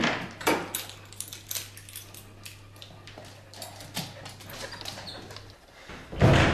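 A door opening and a man and a dog walking in on a hard floor, with scattered light clicks and knocks, then one loud thump near the end.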